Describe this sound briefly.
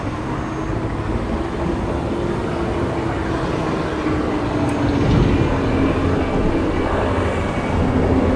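Steady road traffic along a city street.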